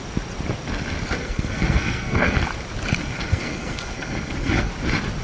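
A hooked fish splashing at the surface close beside a small boat, in irregular bursts of splashing, the loudest about two and a half seconds in.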